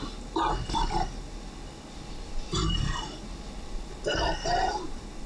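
A person's voice making short non-word vocal sounds in several brief bursts with pauses between them.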